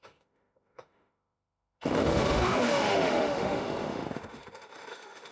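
Homelite C7 80 cc two-stroke chainsaw engine catching about one and a half seconds in, loud and high at first, then its revs falling away over the next few seconds. The freshly rebuilt carburettor is now pulling fuel. A few faint clicks come before it.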